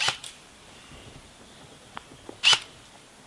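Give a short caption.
Airsoft guns firing single shots.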